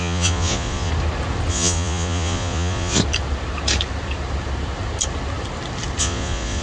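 A fork clicking and scraping in a plastic salad container while the salad is picked up and eaten, about eight separate sharp clicks, with soft chewing. A low steady hum runs underneath.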